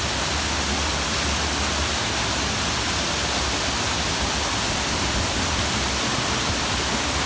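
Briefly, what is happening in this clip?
Steady rush of water from a small waterfall spilling over rocks.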